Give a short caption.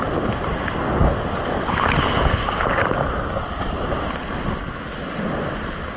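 Whitewater rapids rushing around a kayak as it paddles down the river, with splashes from paddle strokes and waves and wind on the microphone.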